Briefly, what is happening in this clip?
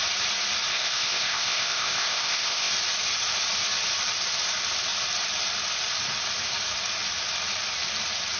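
Chopped okra, onions and green chillies sizzling steadily as they fry in oil with the spice masala in a pan.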